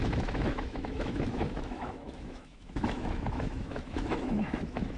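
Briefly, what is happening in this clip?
Specialized Kenevo SL electric mountain bike riding fast down a dirt trail: tyres on dirt, with the bike rattling and knocking over bumps under a steady rush of wind on the microphone.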